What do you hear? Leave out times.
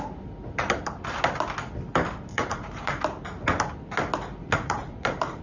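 Table tennis backhand rally.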